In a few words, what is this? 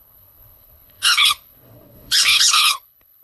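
squeaky toy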